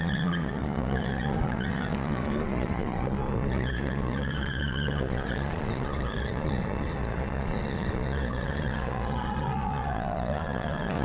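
Electric go-kart driven fast around an indoor track, heard from the driver's seat: the tyres squeal in short, repeated bursts through the corners over a steady rush of wind and rolling noise.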